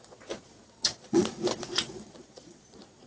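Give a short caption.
A person eating close to the microphone: faint wet chewing with scattered sharp lip-smacking clicks.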